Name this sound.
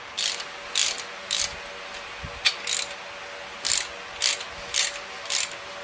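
ratchet wrench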